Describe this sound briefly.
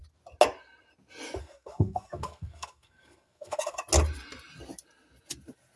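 Pliers working a plastic pipe connector free on a fuel tank: scattered clicks, knocks and short scrapes with pauses between. The pipe is a return or breather pipe on the fuel pump housing.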